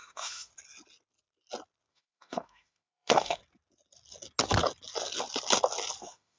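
Plastic packaging bags crinkling and rustling in irregular bursts while being handled and opened, with a few short clicks of small parts between them; the longest, loudest rustling comes about two thirds of the way through.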